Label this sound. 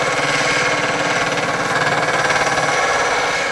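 belt sander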